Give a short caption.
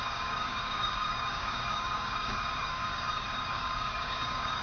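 HO scale model diesel locomotive running slowly, a steady low rumble with a high, even whine over it.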